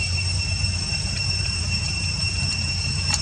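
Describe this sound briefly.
Insects droning steadily at a high, even pitch over a low rumble.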